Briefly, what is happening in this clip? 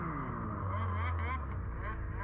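Ski-Doo Freeride 850 Turbo snowmobile's two-stroke twin engine revving up and down again and again as it pushes through deep, heavy wet snow.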